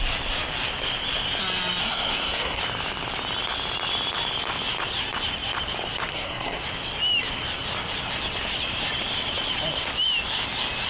United States Minor Outlying Islands - Laysan albatross soundscape
Sand Island ... Midway Atoll ... open lavalier mics ... bird calls ... laysan albatross ... white terns ... black noddy ... bonin petrels ... background noise ...